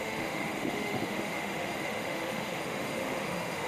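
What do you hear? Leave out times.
Diesel coach engines running in a bus yard.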